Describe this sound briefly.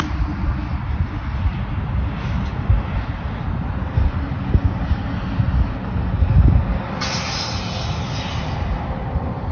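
Two golf shots.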